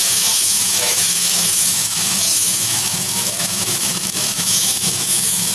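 Khara dosa batter sizzling steadily on a hot nonstick tawa as a ladle spreads it in circles.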